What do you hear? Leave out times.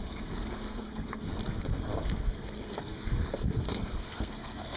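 Wind buffeting the microphone and water rushing and splashing along the hull of a Hobie Adventure Island sailing kayak under sail.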